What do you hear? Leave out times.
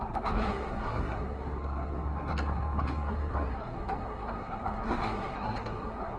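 Irisbus Citelis CNG city bus heard from the driver's cab while pulling along: the engine gives a strong low drone under throttle.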